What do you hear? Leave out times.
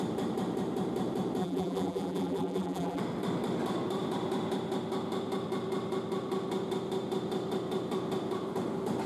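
Hydraulic breaker on an Atlas wheeled excavator hammering into a brick wall, its blows coming in a fast, even rhythm without a break.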